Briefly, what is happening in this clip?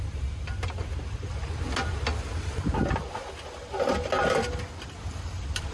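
Steel Stanley Classic lunch box being packed and shut: scattered sharp metal clicks and clacks as gear is settled inside, the lid is closed and the latches are snapped down.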